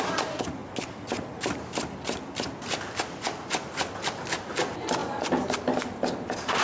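Rhythmic knocking, about three to four sharp strokes a second, with a short burst of hissing noise about six and a half seconds in.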